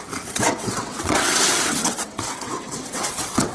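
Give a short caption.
A cardboard parcel being handled and its flaps opened by hand: cardboard rubbing and rustling, with a few sharp clicks and knocks.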